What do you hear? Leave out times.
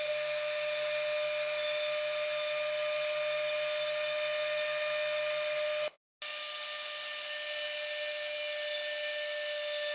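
CNC router spindle running with a steady high whine as it cuts a white-faced board, under a lower motor hum that slides up and down in pitch as the machine's axes move.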